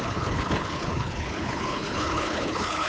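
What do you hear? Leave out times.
79 Bike Falcon M electric dirt bike being ridden, its 72 V Sotion hub-drive motor giving a steady whine that wavers with speed over a low rushing noise. There is no rattle from the chassis, now that the bike has been bolt-checked and tightened.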